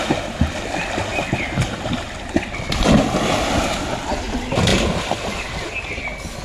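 Children jumping off a wooden boat into river water and splashing, with sudden splashes near the start, about two and a half seconds in and again about four and a half seconds in, over a steady wash of water.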